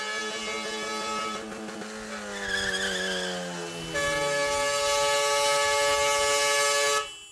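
A vehicle passing close with its pitch slowly falling, then a truck's multi-tone air horn blasting loud and steady for about three seconds before cutting off.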